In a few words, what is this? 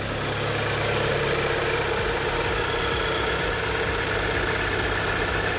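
car engine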